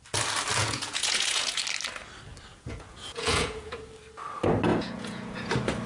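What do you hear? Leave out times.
Breakfast being made by hand.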